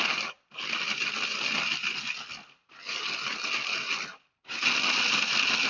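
Mini Cuisinart food processor pulsed in runs of about a second and a half with short breaks between, its motor whining as the blade chops cooked tempeh bacon into crumbs.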